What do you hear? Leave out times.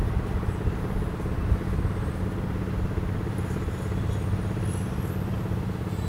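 A steady low mechanical hum with several held low tones over a rumbling background, and faint distant voices.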